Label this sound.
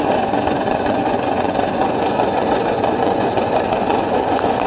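camping stove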